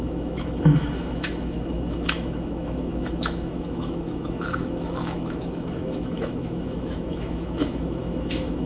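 A person chewing fried green plantain fries, faint, with scattered small crunchy clicks.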